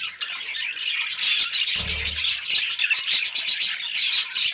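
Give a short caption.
Budgerigars chattering: a dense, continuous mix of chirps, warbles and squawks.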